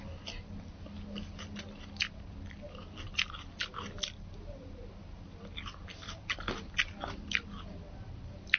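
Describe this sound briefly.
A person chewing a mouthful of noodles close to the microphone, with many short, sharp mouth clicks and smacks at irregular intervals, over a low steady hum.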